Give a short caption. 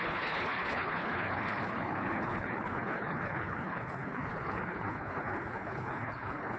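Jet noise from a formation of Blue Angels F/A-18 Hornets passing, fading steadily as the jets fly away.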